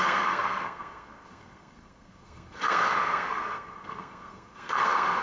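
Squash rally: the ball cracks off rackets and the court walls in sharp reverberant hits, roughly every two seconds, each echoing briefly around the enclosed court.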